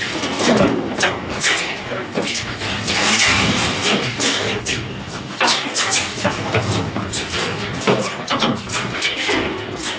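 Irregular knocks and clanks of metal from the steel livestock trailers of a cattle road train.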